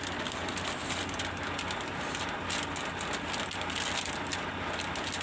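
Steady running noise of a truck heard from inside its cab with the side window open, with scattered crackles throughout.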